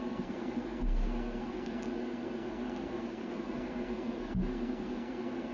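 Steady mechanical hum in a small room, with a dull low bump about half a second in and a single sharp click just past halfway.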